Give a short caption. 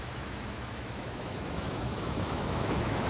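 Small waves breaking and washing up a sandy beach.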